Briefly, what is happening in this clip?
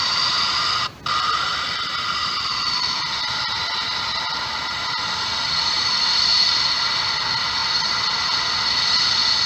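Recorded jet engine sound played through the small speaker of a Make Them Move sound-and-light module in a scale model jet.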